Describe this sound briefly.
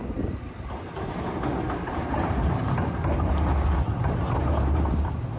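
Moving train.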